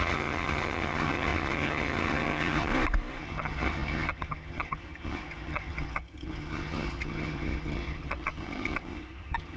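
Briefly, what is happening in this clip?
Dirt bike engine revving hard.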